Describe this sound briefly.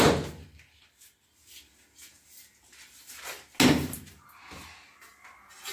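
Dull knocks as ceramic wall tiles are tapped into the adhesive bed to set them: about ten strikes at uneven intervals.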